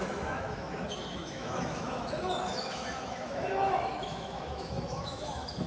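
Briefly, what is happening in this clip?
Box lacrosse play on an arena floor, echoing in the hall: sneakers squeaking, knocks of sticks and ball, and scattered shouts from players and spectators.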